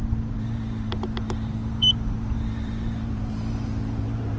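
Steady low hum of an idling engine, with two short high beeps about two and a half seconds apart and a few light clicks.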